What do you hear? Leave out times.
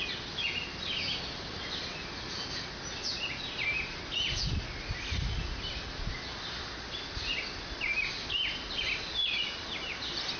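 Wind moving through tree leaves with a steady rustle, under many small birds chirping.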